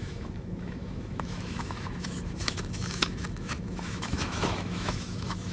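Paper rustling and crackling as the pages of a paper instruction manual are handled and turned: faint, scattered crackles that grow busier after about a second.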